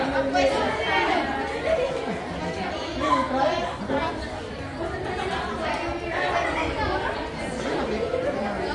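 Overlapping chatter of many students' voices at once in a classroom, with no single voice standing out.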